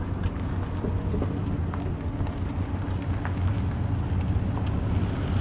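Freight train rolling past: a steady low rumble and hiss with scattered sharp clicks and clanks from the wheels and cars.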